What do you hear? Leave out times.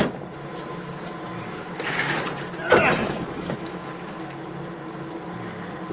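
Oil pump housing being pried and worked off the front of a Subaru 2.5 SOHC engine block.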